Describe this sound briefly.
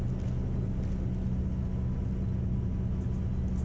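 Tour boat's engine running steadily, a low, even hum.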